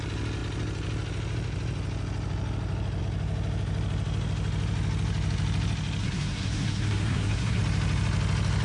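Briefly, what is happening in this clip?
Aprilia Tuono V4 1100 Factory's 1077 cc V4 engine idling steadily.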